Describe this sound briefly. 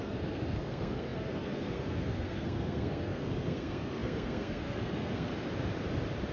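Rough surf breaking and washing up the beach, a steady rushing noise, with wind rumbling on the microphone.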